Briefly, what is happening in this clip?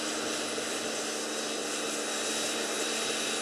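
Radio-controlled scale CH-53 helicopter's small gas-turbine engine whining steadily, together with the whir of its main and tail rotors, as the model flies low.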